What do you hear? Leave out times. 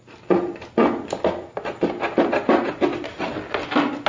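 Tin snips cutting along the edge of a thin ABS plastic armor piece, trimming the return edge.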